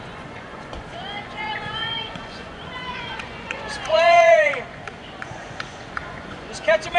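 Voices shouting short calls across a soccer field, each call rising and falling in pitch: a few scattered calls, the loudest about four seconds in, and a quick run of shouts near the end.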